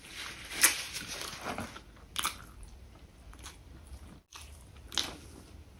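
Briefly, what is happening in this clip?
Soft, close-up chewing of braised chicken adobo: wet mouth clicks and smacks scattered throughout, as in a mukbang.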